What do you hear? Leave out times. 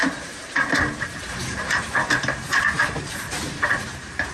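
Irregular knocks and clatters.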